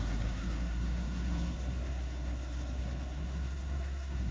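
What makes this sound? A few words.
car engine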